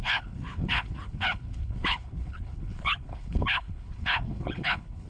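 A dog barking over and over in short, high yaps, about two a second, over a low steady background noise.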